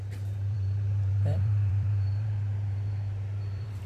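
Steady low electrical hum at an even pitch, with one short spoken word about one and a half seconds in.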